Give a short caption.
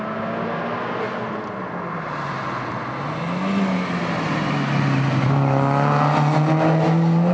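Several Holden Commodore and HSV sedans lapping a race circuit, their engines accelerating hard with rising pitch, shifting up through the gears and dropping back for corners, one car overlapping another.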